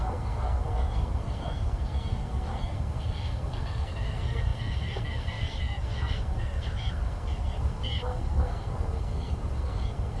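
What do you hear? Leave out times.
A dense chorus of many short bird calls, over a steady low rumble.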